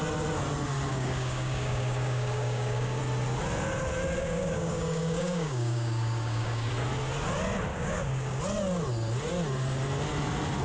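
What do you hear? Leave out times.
FPV quadcopter's motors and propellers running loudly, heard from the onboard GoPro, the pitch swooping up and down with throttle changes between steadier stretches.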